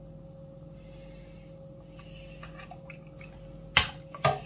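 Metal spoon stirring soup in a stainless steel pot, with faint liquid sounds and small clicks, then two sharp clinks of the spoon against the pot near the end, over a faint steady hum.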